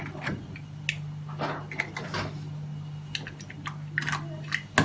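Hands handling plastic reagent tubing and connectors: scattered small clicks and taps, with a sharper knock near the end, over a low steady hum.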